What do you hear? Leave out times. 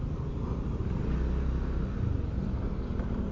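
A motor vehicle's engine running steadily while moving, with road and street traffic noise around it.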